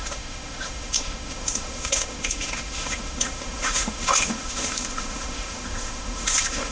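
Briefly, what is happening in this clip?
Javelinas (collared peccaries) at a small rocky pool: faint, irregular clicks and small splashes as they drink and move about, over a steady faint high hiss.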